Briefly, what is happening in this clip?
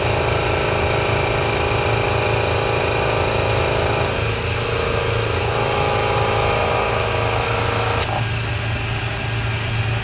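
Ryobi cordless drill spinning the sanding drum of a small homemade drum sander, with a dust-extraction vacuum running, as a thin wood strip is fed under the drum.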